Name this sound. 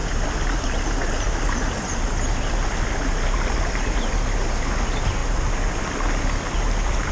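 river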